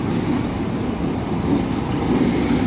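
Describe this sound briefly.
Street traffic: motorcycles and cars passing close by, a continuous low rumble that swells a little as vehicles go past.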